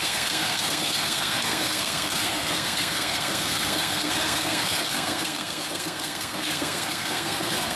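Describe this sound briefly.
Diesel engine driving an organic-fertilizer grinding machine, running steadily under load with a continuous rushing grinding noise.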